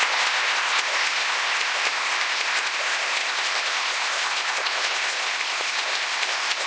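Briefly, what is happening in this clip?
Audience applauding, a dense and even clapping that holds steady without rising or fading.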